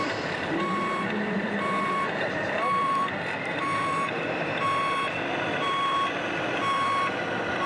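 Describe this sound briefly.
Reversing beeper of a radio-controlled model truck.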